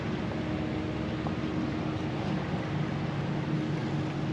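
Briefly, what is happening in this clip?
Steady engine drone with a constant low hum over an even rushing noise, unchanging throughout.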